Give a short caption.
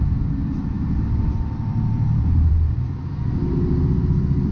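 Diesel railcar running along the line, heard from inside the cabin: a steady low rumble of engine and wheels on rail, with scattered clicks from the track.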